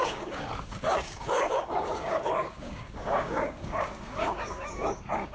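A group of husky-type dogs fighting: snarling and barking in rapid, overlapping bursts, with high, wavering whining yelps near the end.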